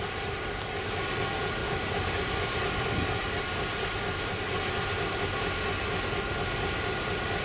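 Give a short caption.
Steady loud mechanical drone of container-terminal machinery heard from inside a truck cab, with a constant high whine and a couple of dull knocks.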